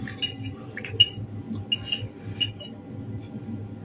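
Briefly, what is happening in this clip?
Metal fork clinking against a ceramic bowl while picking up fried potatoes.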